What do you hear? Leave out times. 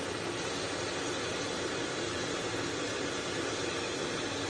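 Vitamix blender motor running steadily at a constant pitch, blending dragon fruit, banana, nuts and dates with milk and water into a smoothie.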